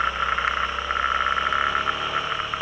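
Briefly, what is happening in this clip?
Steady engine and road noise heard from a vehicle on the move, with a loud hiss of wind over the microphone. The engine pitch rises and falls gently through the bends.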